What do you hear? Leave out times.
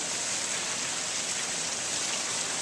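Water from a tiered stone fountain pouring off the rim of its bowl in a continuous curtain and splashing into the basin below: a loud, steady, bright rush with no break.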